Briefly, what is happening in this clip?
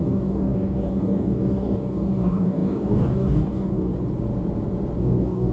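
Car engine running steadily and tyre noise, heard from inside the cabin while driving.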